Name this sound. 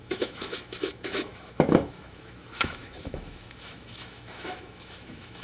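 leather rubbing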